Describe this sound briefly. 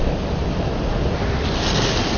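Ocean surf washing over rocks, with wind buffeting the microphone.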